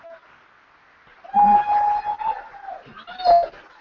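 Audience members whooping: a loud held whoop about one and a half seconds in, and a shorter one near the end.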